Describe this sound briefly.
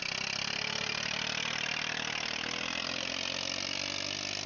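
TAFE 45 DI tractor's diesel engine running.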